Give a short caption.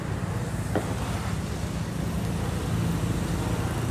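Steady rumble of road traffic on the street.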